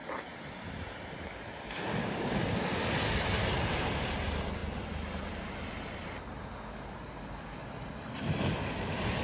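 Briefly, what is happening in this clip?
Cars driving through a flooded ford: engines running and water splashing and spraying off the wheels over the steady rush of the river. The sound changes suddenly several times as one short clip cuts to the next.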